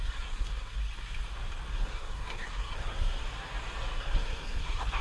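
Wind buffeting an action camera's microphone: an unsteady low rumble over a steady hiss, with a brief faint tone about four and a half seconds in.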